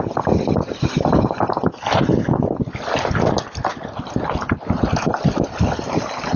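Wind buffeting a moving camera's microphone, with an uneven rumble and clatter from a mountain bike being ridden over rough ground.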